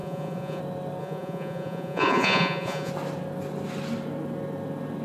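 A glass pot lid set down on a glass mixing bowl: two quick clinks close together about two and a half seconds in, with a short ring.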